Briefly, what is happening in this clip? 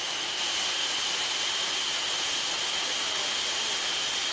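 Behotec J66 model turbojet engine running on a test bench during a calibration run: a loud, steady jet hiss with a high turbine whine.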